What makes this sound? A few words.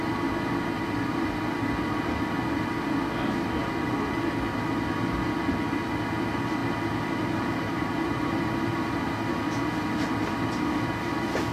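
furnace inducer blower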